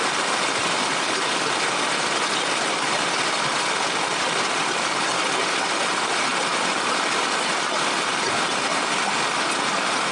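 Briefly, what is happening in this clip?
Heavy rain falling: a steady, dense hiss.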